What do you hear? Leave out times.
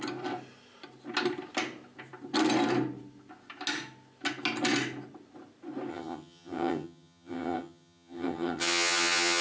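Vise on a Scheppach portable band saw being worked by hand: the sliding jaw and threaded screw rub and click in many short strokes.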